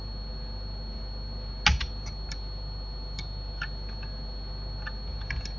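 Scattered clicks of computer keys and a mouse, the loudest about two seconds in, over a faint steady high whine and a low hum.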